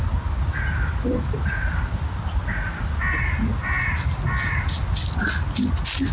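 A bird calling over and over in woodland, a string of short calls about two a second, followed about four seconds in by the crisp rustling and crunching of dry fallen leaves as a red fox steps through them close by.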